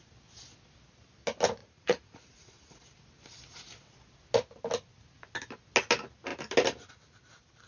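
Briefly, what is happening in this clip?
Small plastic toy dishes (cups, plates, a fork and spoon) clicking and knocking as they are lifted out of a plastic toy dish rack and set down on a plastic sink tray, in scattered clusters of light knocks with pauses between.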